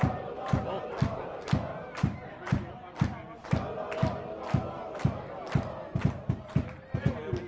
Raatin stadion, Oulu, Finland - AC Oulu supporters singing and chanting
Supporters of football team AC Oulu singing and chanting during the first division match between AC Oulu and Jaro. Zoom H5, default X/Y module.